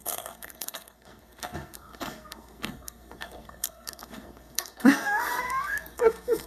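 Crunching and chewing of crackers close to the microphone: many short crisp crunches. About four and a half seconds in comes a brief, high, whistling sound that glides in pitch.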